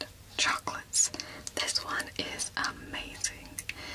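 Soft whispering, with a few short clicks between the words.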